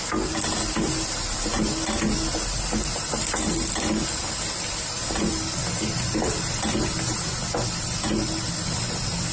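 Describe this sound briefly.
Chopped onions and garlic sizzling in a stainless steel frying pan as red pepper paste is stirred in. A utensil clicks and scrapes against the pan at irregular intervals over a steady sizzle.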